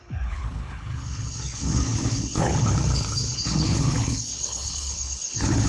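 Deep animal roars, several in a row, each starting abruptly.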